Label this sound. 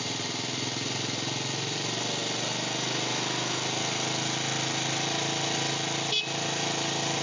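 scooter engine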